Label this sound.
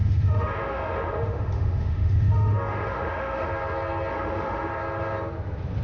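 train horn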